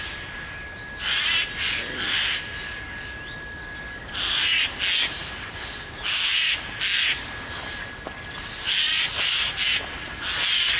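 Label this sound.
jay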